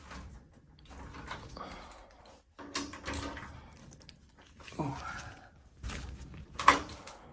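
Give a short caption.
Hand ratchet clicking in repeated short runs as the nuts and bolts on a boiler heat exchanger's cover panel are backed off, with metal clinks of the socket and loose fasteners between runs.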